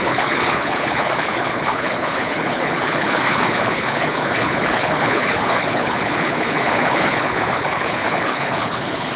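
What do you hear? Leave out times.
Hailstorm with strong wind.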